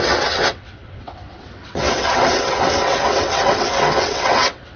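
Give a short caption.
A small dried-clay miniature vase sanded by hand on a sheet of sandpaper.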